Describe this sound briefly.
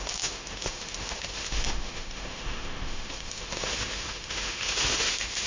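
Packaging being unwrapped by hand: crinkling and tearing of wrapping material.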